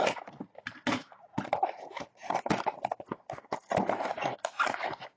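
Cardboard box of a 2013 Absolute football card pack being torn open by gloved hands, with a run of irregular crackles and rustles from the packaging and cards being handled.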